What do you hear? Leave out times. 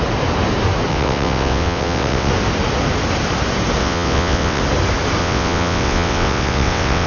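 Steady rushing of the Kinchkha waterfall, a tall waterfall dropping into a canyon, heard as an even noise with no breaks.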